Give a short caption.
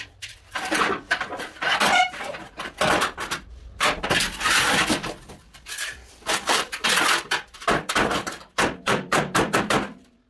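Hammer blows on a rusty sheet-steel car fender, struck in quick runs with short pauses, roughing out its dents from the edges inward.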